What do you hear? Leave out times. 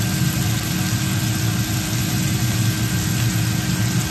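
Chicken, tofu and bean sprouts sizzling on a flat-top teppanyaki griddle, steady throughout, over a constant low hum.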